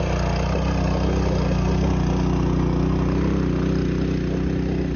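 Mini bike's small single-cylinder four-stroke engine running under load at steady revs as the bike climbs a dirt trail.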